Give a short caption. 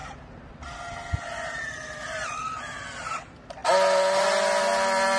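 Battery-powered handheld plastic-strap strapping tool working on a bale strap. Its tensioning motor whines and drops steadily in pitch as the strap tightens.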